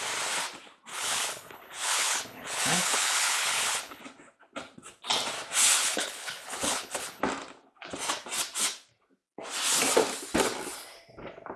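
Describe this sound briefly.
Cardboard box and packaging being handled and unpacked: a run of short rustling, scraping bursts with brief pauses between them.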